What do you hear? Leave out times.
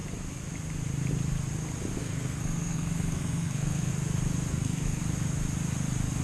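Abu Garcia Black Max baitcasting reel cranked steadily to retrieve a lure.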